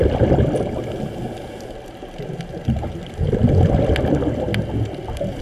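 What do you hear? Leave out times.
Scuba diver breathing underwater, heard through a GoPro's waterproof housing.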